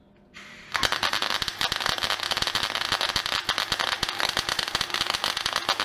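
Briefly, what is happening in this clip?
Electric arc welding on steel.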